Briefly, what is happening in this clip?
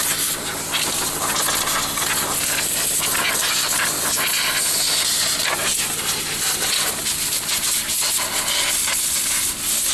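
Pressure-washer spray hissing against a scooter's plastic body panels and floorboard, over a low steady hum.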